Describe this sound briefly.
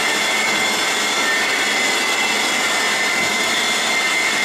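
SHGF-42S servo-motor-driven three-fold garbage bag making machine running steadily in production: a continuous mechanical clatter and hum with a steady high whine.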